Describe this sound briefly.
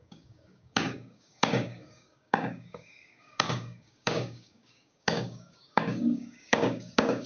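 Cleaver chopping through goat meat and bone.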